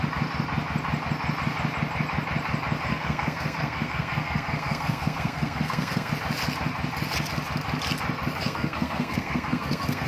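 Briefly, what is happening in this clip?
A small engine running steadily with a rapid, even beat that holds throughout.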